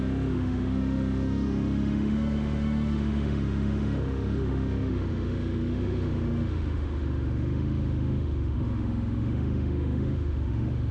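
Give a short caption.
Can-Am Outlander 850 ATV's V-twin engine running on the trail, its pitch rising and falling as the throttle is opened and eased off.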